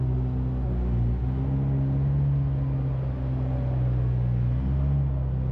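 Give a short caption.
Tractor engine running steadily, a deep hum whose pitch shifts slightly a few times.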